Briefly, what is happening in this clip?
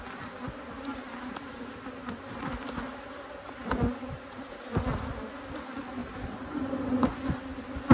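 Honeybees buzzing in a steady hum from an opened hive. Short clicks and knocks break in now and then.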